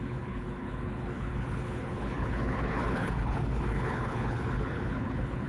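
Steady low hum of the car idling, heard from inside the cabin, with a pickup truck driving past in front that swells to a peak about three seconds in and fades away.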